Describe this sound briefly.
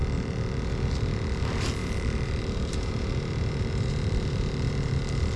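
Steady low rumble with a constant whine, typical of a kayak's electric trolling motor running.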